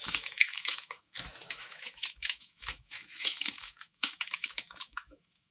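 Clear plastic packaging bag crinkling and rustling in irregular crackly bursts as it is handled and slit open with a hobby knife, pausing briefly near the end.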